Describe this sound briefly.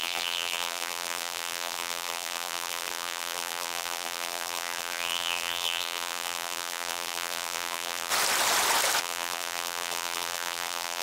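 Shallow woodland stream running over gravel, a steady watery hiss that fades in gradually.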